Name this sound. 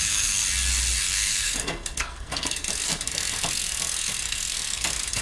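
bicycle drivetrain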